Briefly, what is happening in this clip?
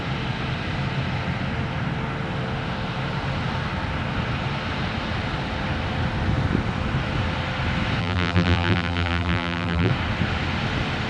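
Claas Lexion combine harvester on Terra Trac tracks running under load while cutting wheat.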